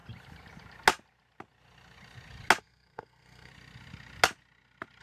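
Hammer blows on a wooden fence post, nailing a fastener in: three loud, sharp strikes about a second and a half apart, each followed by a lighter tap.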